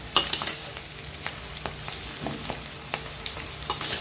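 Raw chicken pieces frying in hot oil with onions, green chillies and curry leaves in a steel kadai, a low sizzle. A handful of sharp metallic taps as the ladle works the chicken into the pan, the loudest about half a second in.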